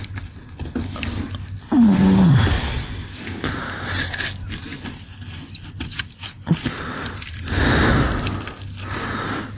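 Rustling, crinkling and scraping of a hand groping down the gap beside a fabric car seat, with scattered small clicks and one sharp click about six and a half seconds in.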